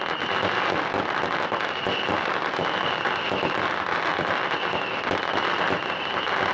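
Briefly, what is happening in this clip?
Aerial fireworks display: a few sharp shell bursts with echoing tails.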